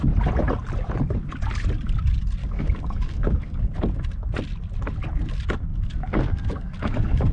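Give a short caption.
Water lapping and slapping against a small outrigger boat, with a steady low rumble of wind on the microphone and many scattered light clicks and knocks.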